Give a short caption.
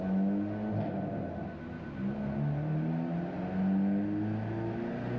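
Turbocharged 2.0 T-GDI four-cylinder engine from a Veloster N, fitted with an open intake, pulling a car on a chassis dyno, heard from inside the cabin. The revs climb.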